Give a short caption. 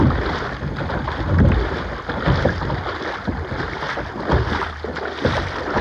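River water rushing steadily around a kayak drifting through a riffle.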